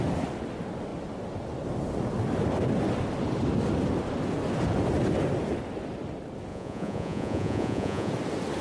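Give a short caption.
Ocean surf.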